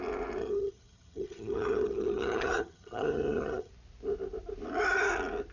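Domestic pig grunting in four rough bursts, each up to about a second and a half long, with short pauses between.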